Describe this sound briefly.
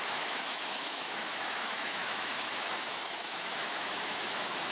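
Water spraying and rotating wash brushes of a 2019 WashTec Combiwash gantry car wash working over a car: a loud, steady rushing hiss.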